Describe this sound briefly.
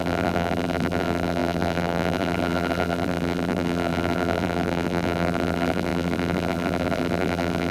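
Steady drone of a vessel underway, engine and rushing water noise.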